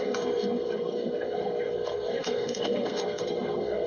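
Paperboard puzzle pieces being handled and pressed out of their sheet: scattered light clicks and snaps, the sharpest about two and a half seconds in, over a steady background hum.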